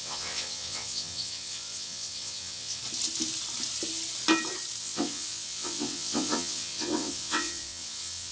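Chopped onions sizzling in hot oil in a metal pot. From about three seconds in, a wooden spatula stirs them, knocking and scraping against the pot about twice a second.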